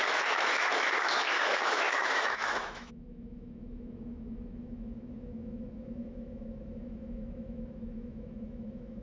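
Audience applauding, stopping abruptly about three seconds in, followed by faint steady low tones.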